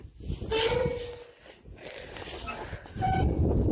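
A playground swing creaking as it swings, a short squeak about half a second in and the same squeak again near the end, about three seconds apart with each pass. Low rumble of air and movement on the phone microphone swells with the motion.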